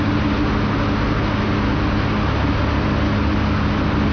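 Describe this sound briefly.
TVS Apache 200's single-cylinder engine running at a steady cruise, with an even rush of wind and road noise inside a road tunnel.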